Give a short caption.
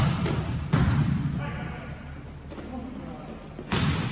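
A volleyball being hit on an indoor court.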